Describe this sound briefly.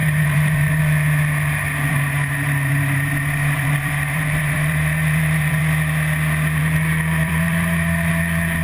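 BMW S1000RR's inline-four engine running at track speed.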